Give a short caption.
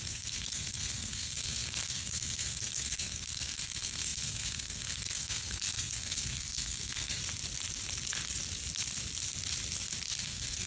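Large log bonfire burning, with frequent irregular sharp crackles and pops over a steady low rush.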